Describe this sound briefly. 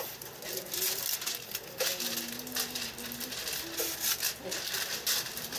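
Busy room background: scattered light clicks and knocks over a steady low hum.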